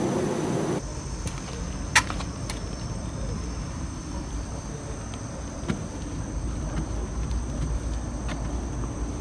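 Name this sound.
ambient noise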